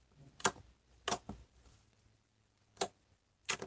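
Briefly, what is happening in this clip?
Slime clicking and popping as fingers press and squeeze it against a wooden tabletop.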